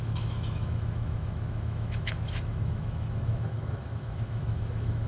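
A steady low engine hum, with a few brief clicks about two seconds in.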